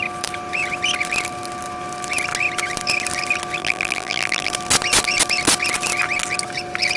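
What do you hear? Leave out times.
Small hand tools and plastic and metal parts of an Arrma Mojave RC truck clicking, tapping and rattling as the truck is taken apart on a workbench, over a faint steady whine.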